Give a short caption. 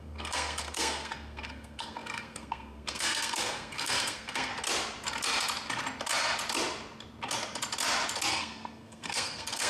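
Quaife sequential gearbox being shifted by hand through its gears with a test lever.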